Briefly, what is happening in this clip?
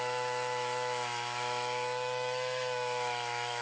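Petrol chainsaw cutting through a felled coconut palm trunk.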